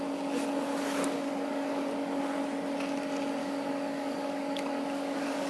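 A steady hum held at one unchanging pitch, with faint hiss and a few faint ticks.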